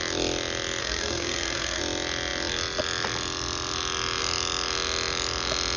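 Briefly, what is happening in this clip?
Electric dog-grooming clippers running with a steady hum, shaving down a curly coat.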